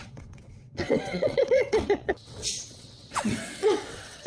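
A person laughing in a quick run of bursts. Then a cat gives three short meows, each falling in pitch.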